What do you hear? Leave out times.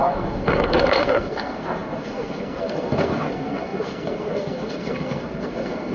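Distant voices and shouts from people on a sports field, heard through an open window over a steady murmur.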